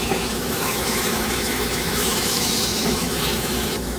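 Brinjal, potato and spinach sabzi sizzling in a pan while it is stirred with a wooden spatula: a steady hiss that drops off about four seconds in.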